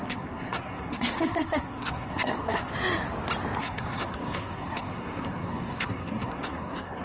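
Short squeaks and clicks scattered through as toddlers walk on paving, with a few brief high child vocal sounds about one and a half and two and a half seconds in.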